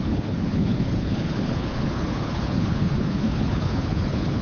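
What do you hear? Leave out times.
Car driving at road speed: a steady low rumble of tyre and wind noise, with wind buffeting the microphone.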